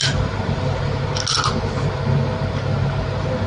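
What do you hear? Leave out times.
A few small, sharp clicks of a laser cutter's metal lens tube and lens parts being handled.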